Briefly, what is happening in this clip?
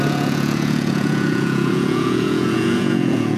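Dirt bike engine running while riding along a gravel road.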